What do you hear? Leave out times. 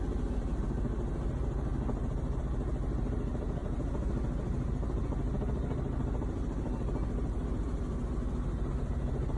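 Robinson R44 helicopter in flight, heard from inside the cockpit: its piston engine and rotors make a steady, loud drone that stays even throughout.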